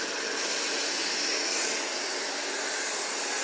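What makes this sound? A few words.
hair dryer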